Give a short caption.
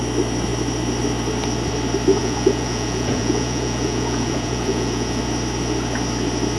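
Aquarium filter running: a steady low hum with water trickling and bubbling over it, and small scattered ticks.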